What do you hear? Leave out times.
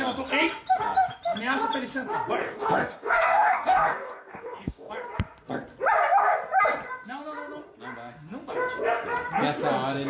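A Belgian Malinois barking repeatedly in quick runs of short barks, on the bark command it is being trained to obey.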